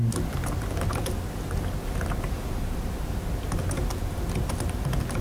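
Typing on a computer keyboard: quiet, irregular keystrokes coming in short runs.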